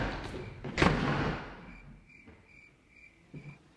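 Two heavy door slams about a second apart, each ringing on in the room, followed by a quieter row of about five short high pips.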